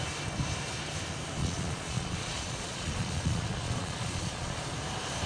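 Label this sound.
tractor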